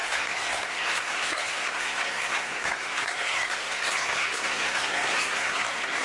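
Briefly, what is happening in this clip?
Concert hall audience applauding steadily.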